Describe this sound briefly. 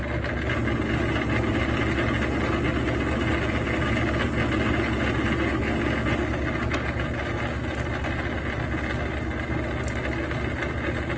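South Bend lathe running steadily, its motor and drive giving a constant hum and hiss.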